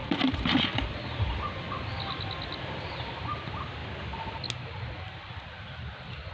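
A cluster of loud, sharp knocks and rustles in the first second. Then a quiet background of small bird chirps, with a quick run of about six short, high, even notes heard twice.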